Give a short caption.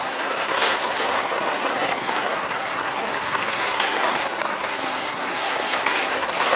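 Double-stack container well cars rolling past on the rails: steady wheel-on-rail noise, with scattered louder clacks as the wheels pass over the track.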